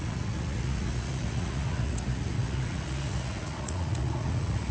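Steady low rumble of background road traffic, with a few faint small clicks scattered through it.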